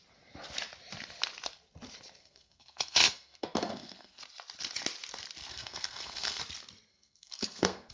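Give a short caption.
Padded mailer and plastic packaging crinkling and tearing as a parcel is opened.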